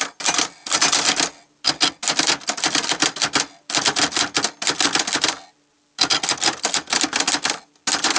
Sound effects > Objects / House appliances
Typewriter Typing 04
A foley recording of a vintage typewriter at medium distance to the microphone typing nonstop.
Una grabación de foley de una máquina de escribir vintage a media distancia del micrófono escribiendo sin parar.
Bell, Chaotic, Ding, Foley, Keyboard, Keys, Mechanical, Old, Retro, Typewriter, Typing, Vintage, Writing